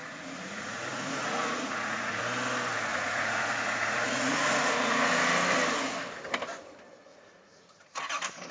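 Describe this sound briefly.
A four-wheel-drive's engine revving up and down again and again under load as it works its way up a muddy, rutted track.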